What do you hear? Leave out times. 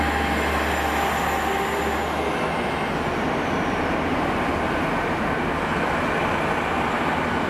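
GWR intercity train running past along the platform: a steady rumble of wheels on rail and running gear.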